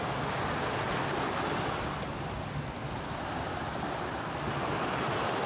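Small waves washing onto a sandy beach, swelling twice, loudest near the end, with some wind rumble on the microphone.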